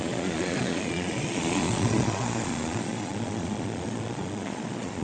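Street traffic: a vehicle passing on the road, its noise swelling to a peak about two seconds in and then fading.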